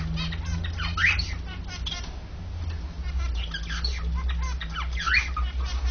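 Zebra finches singing and chirping: a rapid run of short, high notes, with a rising call about a second in and again near five seconds, over a steady low hum.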